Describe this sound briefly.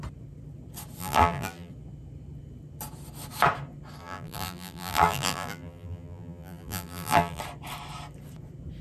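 Chef's knife cutting whole potatoes into large chunks on a cutting board.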